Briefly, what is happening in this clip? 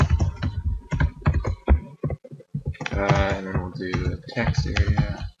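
Rapid typing on a computer keyboard, a quick run of keystroke clicks with a couple of brief pauses.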